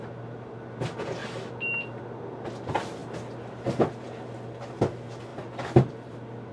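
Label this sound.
room tone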